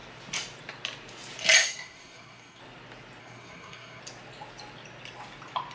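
Ice cubes clinking in a glass mug as it is handled, the loudest clink a little after a second in, then juice poured from a carton over the ice.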